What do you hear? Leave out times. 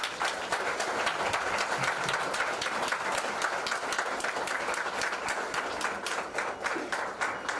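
An audience applauding.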